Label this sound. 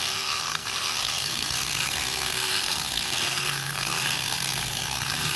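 impact wrench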